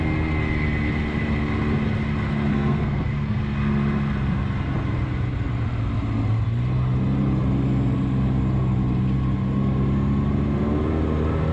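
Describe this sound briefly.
Engine of a Polaris RZR side-by-side running steadily while riding.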